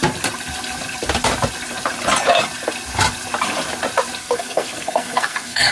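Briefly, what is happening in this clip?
Dishes and cutlery clattering: many irregular clinks and knocks over a steady hiss.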